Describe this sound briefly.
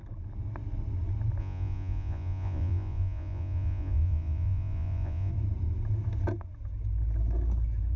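Jeep Wrangler TJ running at low speed through mud on a rough trail, a heavy low rumble heard from the bonnet.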